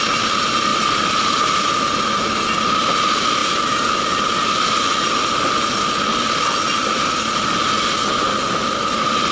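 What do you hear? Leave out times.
Sawmill band saw running at a steady pitch with a constant high whine while it rips a log lengthwise into slabs.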